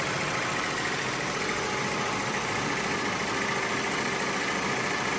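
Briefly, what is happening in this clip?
Two-head ZSK commercial embroidery machine running at stitching speed, its needles sewing a logo into hoodies with a steady mechanical clatter.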